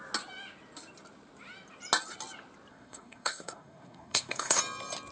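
A steel spoon clinking against a steel bowl while beating egg into milk: a series of sharp clinks, the last few near the end ringing on briefly.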